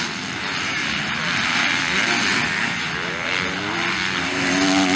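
Several 250cc MX2 motocross bikes racing, engines revving up and down in pitch. The sound is loudest near the end, as two bikes pass close together over a jump.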